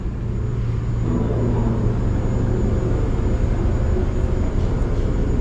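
Steady low rumble of city background noise.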